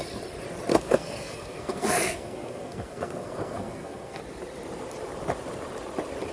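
Surfskate wheels rolling steadily over pavement, a continuous rumble, with a sharp knock about half a second in.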